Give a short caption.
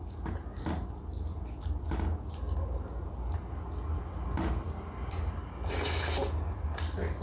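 Wet rice and dal squelching as a bare hand mixes and gathers them on a steel plate.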